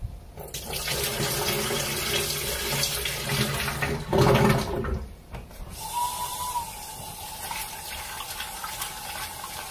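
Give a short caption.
Kitchen tap running into a stainless steel sink while a small pot and dishes are rinsed by hand.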